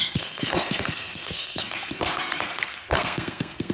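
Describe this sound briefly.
Consumer firework cakes going off: rapid bangs and crackling.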